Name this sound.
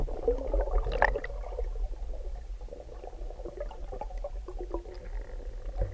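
underwater camera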